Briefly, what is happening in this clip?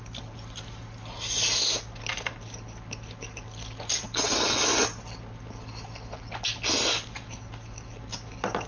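Close-miked mouth sounds of a person eating jjajangmyeon noodles.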